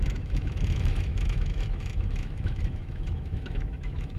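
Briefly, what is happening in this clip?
Vehicle engine and tyre noise heard from inside the cab while driving on a snow-covered road: a steady low rumble.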